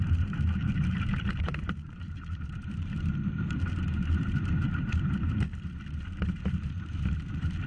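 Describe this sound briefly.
A gravity-powered soapbox cart rolling fast downhill on asphalt: a steady, loud rumble of wheels and rushing air, with a few knocks as it goes over bumps in the road.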